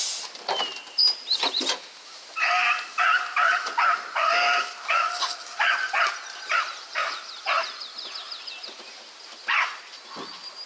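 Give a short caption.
Rabbit-hunting hounds barking and baying in scattered bursts.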